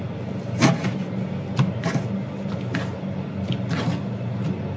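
Kitchen knife chopping boiled garland chrysanthemum (shungiku) on a plastic cutting board: a handful of irregular knocks as the blade hits the board, over a steady low hum.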